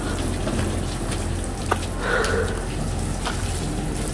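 Water from a hose spraying onto a golf cart's canopy and pattering down, over a steady low hum.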